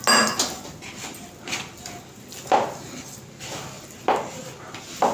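An orange plastic mixing bowl clattering while sabudana dough is hand-kneaded in it. There are four sharp knocks, about a second or more apart, each with a short ring.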